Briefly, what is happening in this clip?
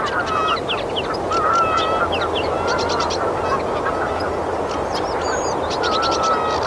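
A chorus of birds: many short chirps and quick trills over a steady, dense background.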